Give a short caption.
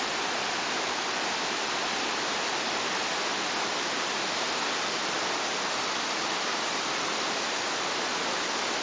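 Silty glacial meltwater stream rushing over gravel and boulders: a loud, steady rush of water that never lets up.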